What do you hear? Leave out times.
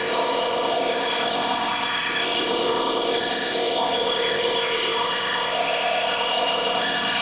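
CNC router spindle running steadily as its bit cuts a groove through an MDF sheet: an even whine of several steady pitches over the hiss of the cut.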